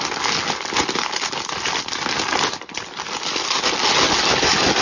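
Clear plastic grain-spawn bag of colonized rye being squeezed and shaken by hand: the bag crinkles and the grains rustle as mycelium-bound clumps are broken apart. There is a brief lull about three seconds in, then the shaking picks up again, louder.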